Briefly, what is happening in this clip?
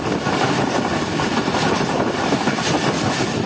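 Passenger coach wheels running on the rails at about 70 km/h, heard from an open coach window: a loud, steady rumble of the moving train as it gathers speed.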